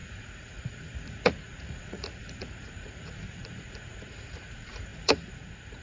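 Knife work cutting the feet off a gray squirrel on a wooden table: two sharp clicks, about a second in and near the end, with a few fainter ticks between them, over a steady low background hum.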